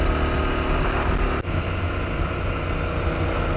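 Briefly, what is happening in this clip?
Motorcycle engine running under way, its pitch rising and falling with the throttle through the curves, over heavy wind and road noise.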